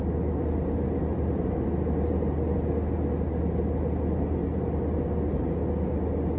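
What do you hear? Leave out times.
Steady jet airliner cabin noise in flight: an even rush with a deep low hum underneath.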